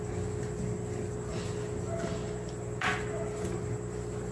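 Rolling out pizza dough with a rolling pin on a plastic rolling board: two sharp knocks of the pin against the board, one just after the start and a louder one about three seconds in, over a steady low hum.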